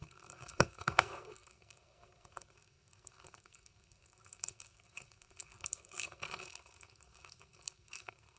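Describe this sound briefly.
Plastic wrapping on a DVD case being picked at, torn and crinkled off.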